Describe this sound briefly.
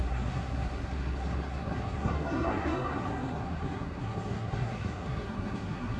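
Ballast train wagons rolling over the rails with a steady rumble and wheel noise as the train pulls away.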